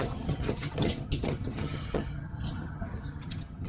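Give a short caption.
Irregular light clicks and scuffs of a cat's claws and paws scrabbling on a canvas sneaker and the wooden floor as it plays with the shoe.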